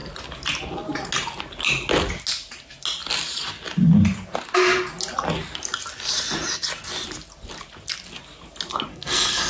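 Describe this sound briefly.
Close-miked mukbang eating: a person chewing mouthfuls of rice and meat curry eaten by hand, with irregular wet mouth clicks and smacks.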